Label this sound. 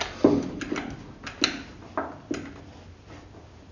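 hydraulic ram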